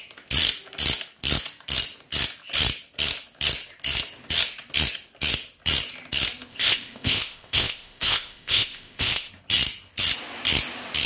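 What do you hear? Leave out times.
Socket ratchet wrench with an extension being swung back and forth on a bolt, its pawl clicking.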